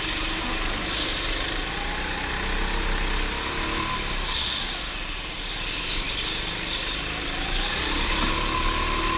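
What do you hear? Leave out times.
Go-kart engine running hard on track, its pitch repeatedly rising and falling as the kart accelerates and slows, over steady wind and rolling noise.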